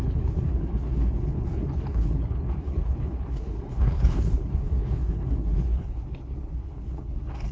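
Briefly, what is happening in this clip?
Inside a moving car's cabin: steady low rumble of the engine and tyres on the road while driving, with a few faint light knocks.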